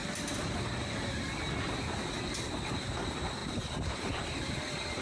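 Carnival kiddie motorcycle ride turning: a steady mechanical rumble and rattle with a few sharp clicks, and a thump about four seconds in.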